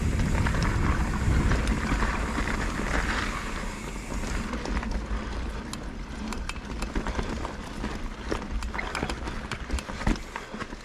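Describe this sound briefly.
Mountain bike rolling down a dirt singletrack: a steady rumble from the tyres and the ground.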